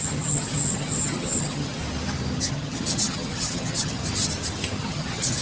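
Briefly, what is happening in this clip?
Felt-tip marker writing on paper.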